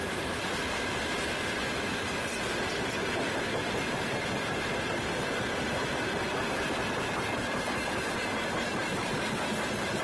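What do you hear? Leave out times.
Freight train wagons rolling past close by: a steady rumble with the clickety-clack of wheels over the rails.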